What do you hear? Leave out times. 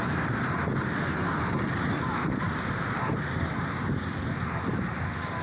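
Combine harvesters' engines running steadily, heard through heavy rumbling noise on the microphone.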